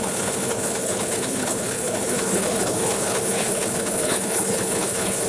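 Hightex programmable pattern sewing machine running, stitching through thick polyester webbing: a rapid, even clatter of needle strokes over a constant hum and a steady hiss.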